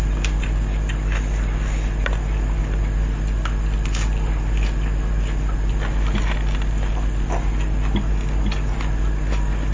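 Mukbang eating sounds: faint chewing and scattered small clicks as fried chicken, rice and lettuce are eaten by hand, over a steady low hum that is the loudest thing heard.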